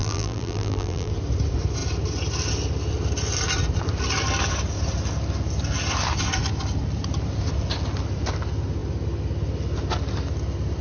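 A car engine idling steadily, with crunching and scraping steps on gravel, heaviest between about one and a half and six and a half seconds in.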